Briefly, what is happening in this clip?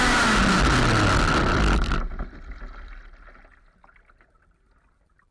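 Radio-controlled jersey skiff's motor running steadily at speed, heard from on board with water rushing past the hull.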